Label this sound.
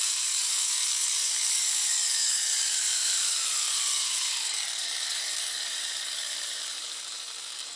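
electric motor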